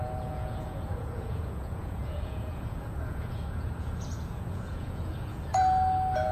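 Two-note ding-dong doorbell chime, high note then low. The first ring fades out over the opening second or two, and the doorbell rings again about five and a half seconds in, over faint steady background noise.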